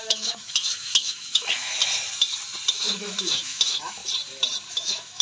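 A metal spoon scraping and clicking against a steel wok as scrambled eggs are stirred, with the eggs sizzling in hot oil. The sizzle fills in more steadily about one and a half seconds in.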